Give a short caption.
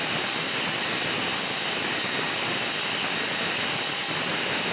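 Hairdryer blowing steadily over a wet watercolour painting to dry it, with a faint high whine from its motor.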